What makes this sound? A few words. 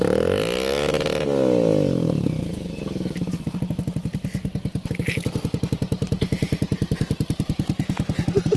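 motorcycle engine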